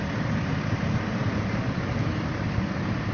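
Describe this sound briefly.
An engine running steadily with a low rumble.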